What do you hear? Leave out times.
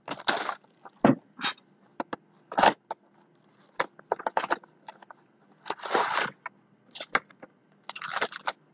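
Basketball card packs and their packaging being opened by hand: irregular crinkling and tearing of plastic wrap with sharp clicks and snaps in between.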